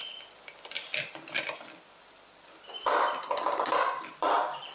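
Red plastic vacuum flask being handled and its stopper worked: a few light clicks, then two sharp knocks about a second and a half apart with some clatter between them.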